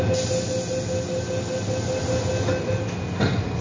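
MTR M-Train door-closing warning: a rapid, steady beeping tone with a high hiss over the train's low hum, then the doors shut with a knock about three and a half seconds in.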